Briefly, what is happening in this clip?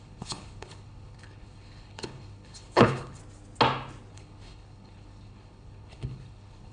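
Tarot cards being shuffled by hand and laid down on a wooden table: a string of quick, irregular card snaps and taps.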